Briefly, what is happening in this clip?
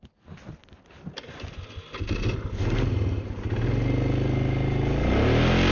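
ATV engine revving hard under acceleration, its pitch climbing and easing back several times in long swells.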